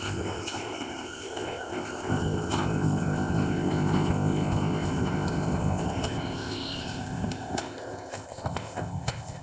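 Hi-rail pickup truck running along a railroad track, its engine and rail wheels growing louder as it passes close and then fading as it moves away, with a thin steady squeal over the rumble. A few sharp clicks come near the end.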